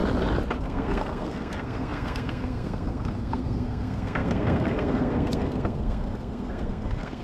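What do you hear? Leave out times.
Mountain bike riding fast down a dirt trail: wind rushing over the action camera's microphone, with frequent small knocks and clatters from the tyres and bike over the ground.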